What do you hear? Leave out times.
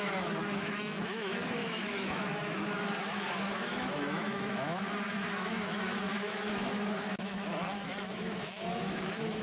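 A pack of 125 cc two-stroke motocross bikes racing, several engines at once revving up and down over each other as riders take the jumps and bends.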